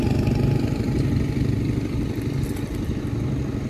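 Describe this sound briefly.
A motor vehicle's engine passing close by on the street.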